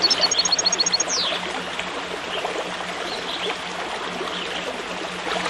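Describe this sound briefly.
Running water trickling steadily.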